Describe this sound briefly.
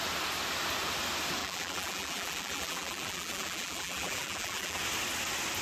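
Rain falling steadily on a garden and wet paving, an even hiss.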